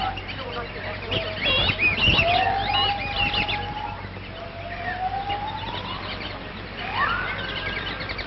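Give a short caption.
Wild animal calls in a jungle soundscape.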